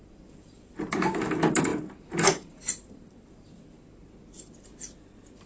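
Handling noise as slingshot materials are worked by hand: about a second of rustling, then a sharp knock and a lighter click.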